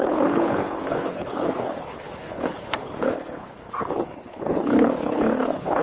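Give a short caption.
A KTM 350 EXC's four-stroke single-cylinder dirt bike engine revving up and falling back over and over as the throttle is opened and closed. A few sharp clicks come through over it.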